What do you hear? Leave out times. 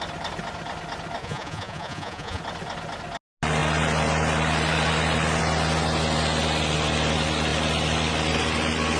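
Peterbilt semi truck's diesel engine idling with a steady, even clatter.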